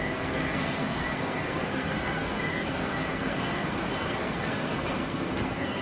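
Distant jet engines of a Boeing 787-9 on final approach: a steady rush of engine noise. The 787-9 is powered by GE GEnx-1B turbofans.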